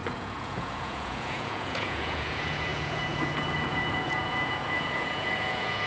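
Warning bells of a Dutch automatic half-barrier level crossing ringing steadily over passing road traffic. The ringing comes in about two seconds in, more bells join about three and a half seconds in, and it signals that a train is approaching and the barriers are coming down.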